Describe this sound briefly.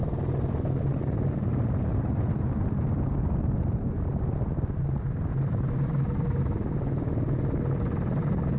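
Helicopter in flight, heard from inside the cabin: loud, steady rotor and engine drone.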